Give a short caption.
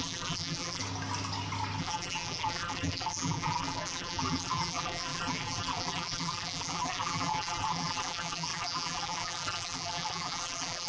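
Water splashing and trickling in a hydrographics dip tank as a part is pushed through and lifted out, with a steady low hum underneath. The water noise grows slowly louder.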